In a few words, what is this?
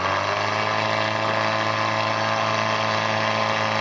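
fire pump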